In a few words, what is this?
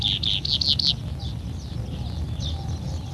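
nestling birds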